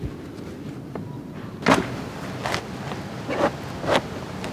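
Coconut husking by hand on a spike: one loud sharp crack about two seconds in, then a few faint knocks.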